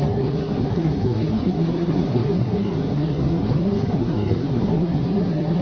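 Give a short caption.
Airliner cabin noise in flight: a steady, even low noise of the engines and airflow heard from a window seat.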